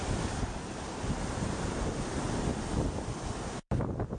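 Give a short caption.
Lake Michigan surf breaking and washing up onto the sandy shore, a steady rushing wash, with wind buffeting the microphone.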